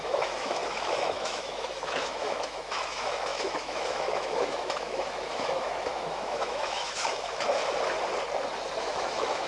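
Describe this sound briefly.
Wet mud and water splashing and slapping as African elephants and their calves wallow and roll in a muddy waterhole.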